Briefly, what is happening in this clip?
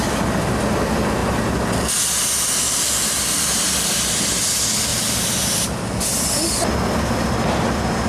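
Norfolk Southern GE C40-9W and C40-9 diesel-electric locomotives, with their 16-cylinder engines, running slowly past close by with a steady low engine drone. Spells of loud hiss start and stop abruptly several times over it.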